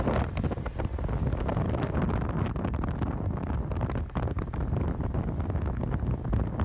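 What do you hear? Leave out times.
Wind buffeting the phone's microphone in gusts as a Boston Whaler Montauk 19 centre-console runs across open water, with water rushing along the hull and a low outboard motor hum underneath at times.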